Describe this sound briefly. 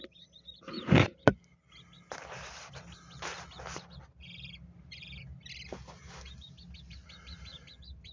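Young chicks peeping in short, high notes, on and off, as they settle under a broody hen.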